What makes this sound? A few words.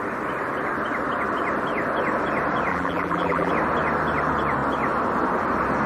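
bird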